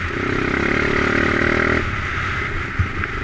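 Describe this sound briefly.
Stomp pit bike's small single-cylinder four-stroke engine running under throttle as it is ridden over rough dirt and grass, the revs dropping away and picking up again several times.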